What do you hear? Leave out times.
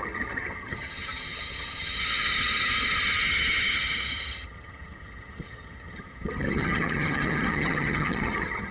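Diver breathing through an open-circuit scuba regulator.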